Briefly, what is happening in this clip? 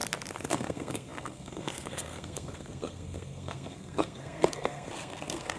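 Close-up eating: a man biting into and chewing a soft burger with lettuce and cucumber, with irregular wet mouth clicks throughout.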